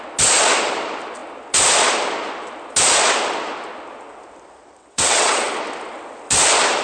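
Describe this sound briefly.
Glock 17 9mm pistol firing from a 33-round magazine.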